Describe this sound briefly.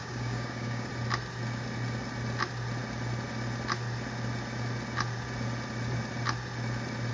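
An opened floppy disk drive spinning a bare diskette out of its jacket while reading it.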